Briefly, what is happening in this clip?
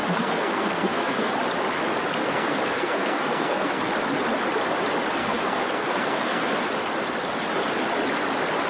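Steady sound of running water, an even flow with no breaks or changes.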